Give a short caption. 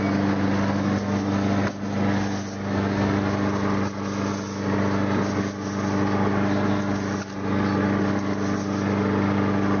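Lawn mower engine running at a steady, constant speed, with scattered knocks from handling nearby.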